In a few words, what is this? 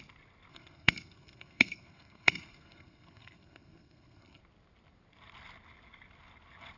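shotgun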